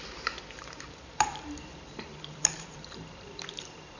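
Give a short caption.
Close-up chewing of a mouthful of pasta with minced meat, with soft wet mouth sounds, and a few sharp clicks of a metal fork against the plate.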